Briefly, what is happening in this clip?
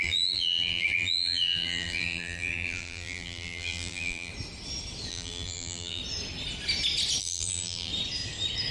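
A chorus of several songbirds singing and calling over one another.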